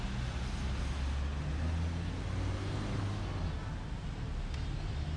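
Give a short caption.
Steady low rumble of motor traffic and engines running nearby, holding at a constant level with no breaks.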